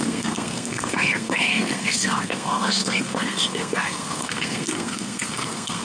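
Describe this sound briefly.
Bubble gum chewed close to the microphone.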